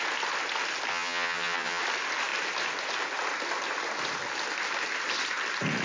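Church congregation applauding steadily: dense, sustained clapping from a large crowd, given as a standing ovation.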